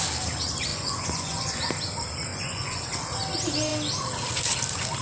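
Small birds chirping in quick, high, falling notes, with a cluster of sharp clicks about four and a half seconds in.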